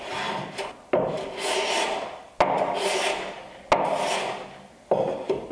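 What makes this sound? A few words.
hand plane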